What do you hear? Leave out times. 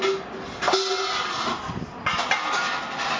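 Stainless-steel cup and plate clinking and scraping as spice powder is scooped and levelled: several light clinks.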